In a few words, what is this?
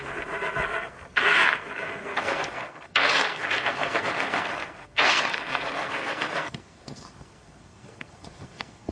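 nuts on tray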